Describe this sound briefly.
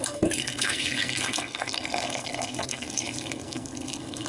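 Coffee poured from a glass carafe into a ceramic mug: a knock.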